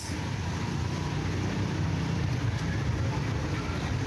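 Street traffic: vehicle engines running and passing, a steady low rumble with no single event standing out.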